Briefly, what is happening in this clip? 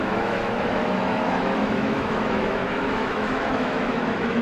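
A pack of street stock race cars racing on a dirt speedway oval, several engines running hard at once in a steady, overlapping drone, their pitch rising and falling as the cars pass.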